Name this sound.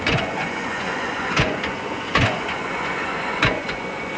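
steam locomotive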